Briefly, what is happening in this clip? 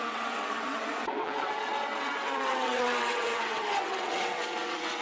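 Ferrari 512 BB LM's 4.9-litre flat-12 racing engine running hard on track, its note rising and falling in pitch several times as it accelerates and changes gear.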